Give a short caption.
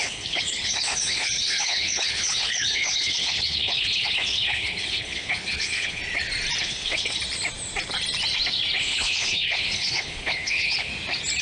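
Several songbirds singing at once, overlapping songs with runs of quick repeated high notes, over a faint low steady hum.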